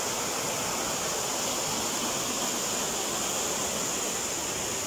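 Steady rushing of flowing river water, an even hiss at a constant level with no breaks.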